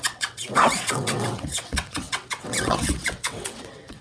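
Boxer puppy at play giving short high-pitched squeaks and yelps, mixed with scuffling and clicking; the loudest cry comes about a second in, another just before three seconds.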